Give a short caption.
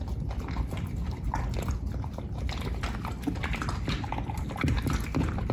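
Corgi eating chopped vegetables and meat from a plastic slow-feeder bowl: faint wet chewing and licking with many small, irregular clicks.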